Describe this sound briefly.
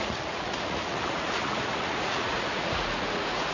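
River water flowing with a steady rushing sound.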